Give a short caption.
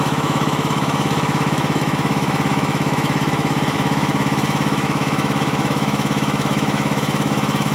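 Woodland Mills HM130MAX bandsaw mill's gasoline engine running at a steady, unchanging speed.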